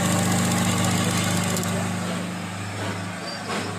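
LNER A4 Pacific steam locomotive 60007 Sir Nigel Gresley standing at the platform: loud steam hiss over a steady low hum with a fast pulsing beat. A little under two seconds in it cuts off abruptly, leaving a much quieter platform background.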